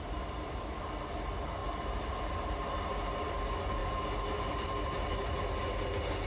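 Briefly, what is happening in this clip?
A diesel multiple unit passing on the adjacent track.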